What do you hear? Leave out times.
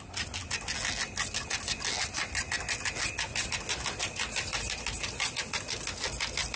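Fast, even mechanical ticking from the clockwork timing mechanism of Hasler Bern chronometric railway speed recorders running.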